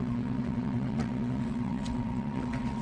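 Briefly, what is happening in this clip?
A steady electrical hum held at one pitch, with a few faint, short clicks scattered through it.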